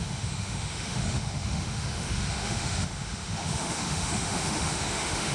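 Wind buffeting the microphone in a low, uneven rumble, over the steady hiss of ocean surf that swells a little past the middle.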